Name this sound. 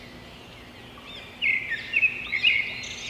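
songbird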